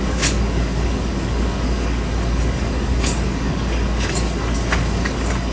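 A few scattered, faint light clicks of small metal parts, lock pins and tweezers being handled while a lock cylinder is rekeyed, over a steady low hum.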